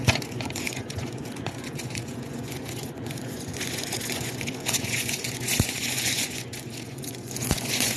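Plastic shrink wrap crinkling and tearing as it is pulled off a DVD case by hand, in irregular rustling spurts with sharper crackles.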